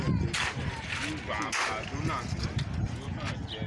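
A long-handled digging tool striking hard ground twice, two sharp blows a little over a second apart, with people talking in the background.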